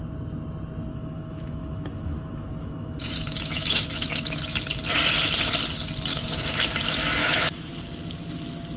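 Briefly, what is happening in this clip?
Butter and olive oil frying in a stainless steel pot: a soft sizzle.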